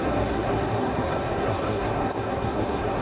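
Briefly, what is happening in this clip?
LZMT CW6280D lathe boring the inside of a large steel tube end with a Monkula anti-vibration boring bar: steady machine running and metal-cutting noise. The sound shifts abruptly several times.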